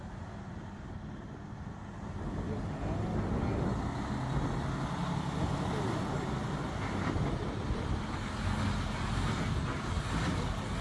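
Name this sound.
truck engine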